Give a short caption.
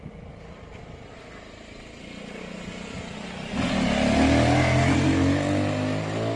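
Dirt bike engine running as the motorcycle rides past close by.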